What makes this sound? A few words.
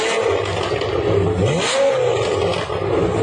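car exhaust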